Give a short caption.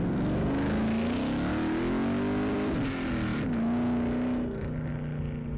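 Ford Mustang GT's V8 roaring under hard acceleration.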